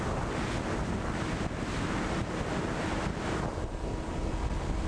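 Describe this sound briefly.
Electric motors and propellers of a camera drone humming steadily, heard from on board.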